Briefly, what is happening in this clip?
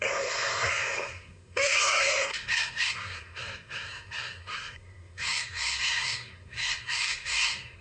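Macaw squawking: a string of loud, harsh calls, the first few drawn out and the later ones short and quick.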